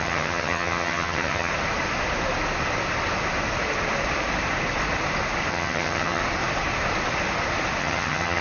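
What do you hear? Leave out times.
Water pouring out of a corrugated metal culvert and splashing into the pool below, a steady rushing. It is only a partial flow: the beaver dam blocking the culvert's upstream end has been loosened but not cleared, and it is nowhere near enough.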